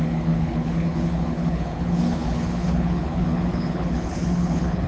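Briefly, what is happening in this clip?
Class 175 diesel multiple unit pulling away, its diesel engines giving a steady low drone, with a few short bursts of high hiss.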